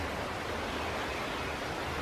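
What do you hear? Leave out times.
Steady rushing of a flooded creek running high and fast.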